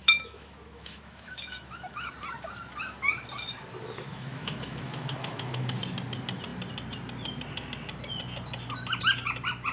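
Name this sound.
puppy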